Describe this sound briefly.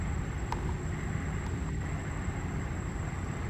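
Steady outdoor background noise.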